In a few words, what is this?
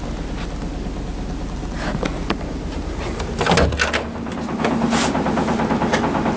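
rattle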